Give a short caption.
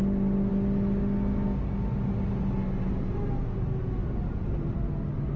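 Volkswagen Golf GTI TCR's turbocharged four-cylinder engine, heard from inside the cabin, running hard at high revs under steady acceleration, over constant road noise. Its note climbs slowly.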